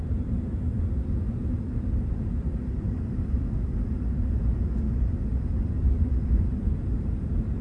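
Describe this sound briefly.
Cabin noise of a jet airliner taxiing after landing, heard from inside the cabin: a steady low rumble of the engines at idle and the aircraft rolling along the taxiway.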